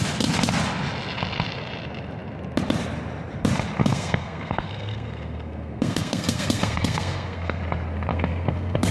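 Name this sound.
fireworks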